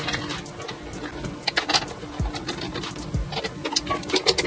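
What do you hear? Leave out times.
A screwdriver turning the screws that hold the top panel of a Fractal Design Meshify 2 Compact PC case: faint, irregular small clicks and scrapes of metal on metal, over a faint steady hum.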